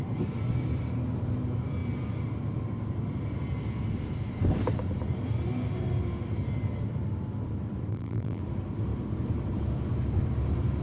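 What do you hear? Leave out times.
A Cummins ISL9 inline-six diesel in a NABI 40-foot transit bus, heard from inside the bus.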